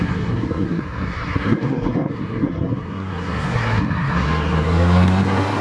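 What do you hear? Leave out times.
Tuned Saab 9-3 Aero's engine pulling hard.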